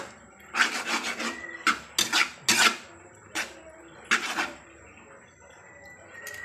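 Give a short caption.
A metal spatula scraping and stirring across a dark metal frying pan as an egg and tomato mixture cooks, in quick, irregular strokes.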